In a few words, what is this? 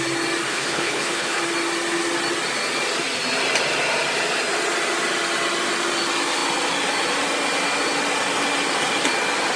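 vacuum cleaner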